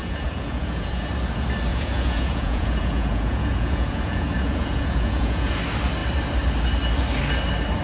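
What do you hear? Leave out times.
A diesel freight train comes on and passes, led by GE ES44AC-H (GEVO) locomotives.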